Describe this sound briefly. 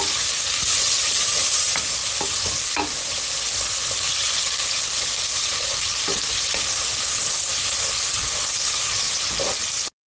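Marinated chicken pieces sizzling on a grill grate: a steady hiss with scattered sharp pops and crackles.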